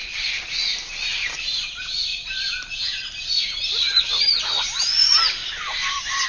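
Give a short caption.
Forest animal calls: a fast series of high chirps.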